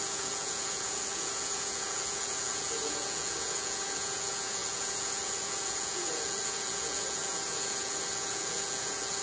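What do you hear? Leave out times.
Cordless drill motor running at a steady speed, spinning a homemade centrifuge rotor of wooden discs on a threaded rod. A constant whine that holds one pitch throughout, over a whirring hiss.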